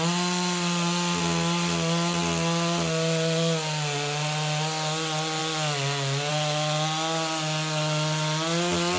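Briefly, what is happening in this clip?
A Holzfforma G660 two-stroke chainsaw being broken in, cutting through stacked firewood at full throttle, its engine note dipping briefly as the chain loads in the wood.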